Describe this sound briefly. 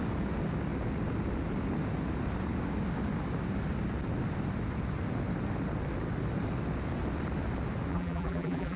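Steady wind rush on a camera mounted under the wing of a single-engine light aircraft in flight, with the engine and propeller mixed into a constant low drone.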